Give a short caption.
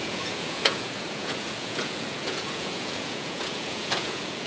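Footsteps on a suspension footbridge's slatted deck.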